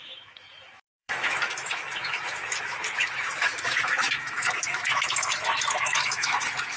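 Water running out of a reverse-osmosis purifier's thin white drain tube and splashing into a stainless steel sink: a steady trickling splash that starts abruptly about a second in.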